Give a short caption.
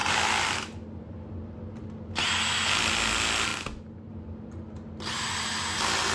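DeWalt Atomic cordless driver running lower-plenum (intake manifold) bolts down into a VQ37VHR engine, in three short runs, each longer than the last. There are a few light clicks of the socket on the bolts before the first run.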